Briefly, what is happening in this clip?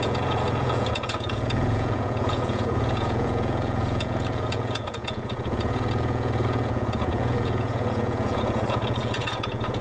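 Off-road vehicle's engine running steadily at low trail speed over a rocky dirt track, with scattered clicks and knocks throughout.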